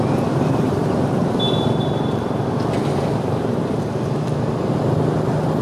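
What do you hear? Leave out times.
Steady outdoor background rumble, like distant traffic.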